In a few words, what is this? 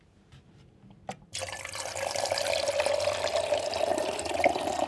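electric kettle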